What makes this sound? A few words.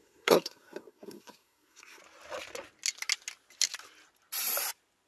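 aerosol spray can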